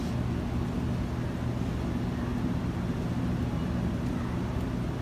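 Steady low mechanical hum of room tone, unchanging throughout.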